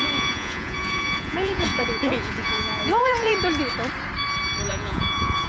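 A wheel loader's reversing alarm beeping steadily, one short tone about every second.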